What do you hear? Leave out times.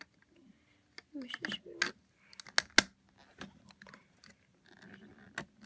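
Snap Circuits parts being handled and pressed onto the clear plastic base grid: a scattered run of sharp clicks and light plastic rattles.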